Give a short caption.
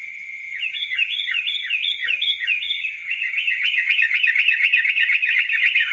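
A caged songbird sings loud bursts of rapid, hammering repeated notes in 'ropel' style, with pauses between phrases.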